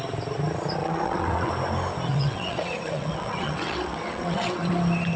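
Steady high-pitched insect chorus with a few short bird chirps over it, and irregular low rustling and bumping from footsteps through undergrowth as the phone is carried.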